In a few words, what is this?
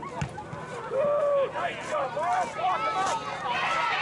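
crowd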